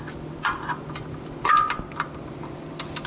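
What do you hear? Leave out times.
Irregular metal clicks and clinks of a ratchet and socket extension working the thermostat housing bolts loose.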